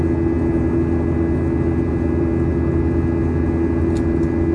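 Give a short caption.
Cabin sound of a Boeing 737-800 climbing after takeoff: the steady drone of its CFM56-7B turbofan engines, a low hum with a few thin whining tones above it and airflow noise beneath.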